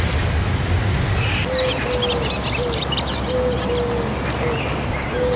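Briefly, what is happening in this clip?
Outdoor birdsong: several small birds singing and calling in short repeated phrases and trills.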